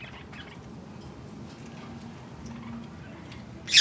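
Pet lineolated parakeets, mostly quiet, with a few faint soft chirps at the start and one loud, short, shrill call just before the end.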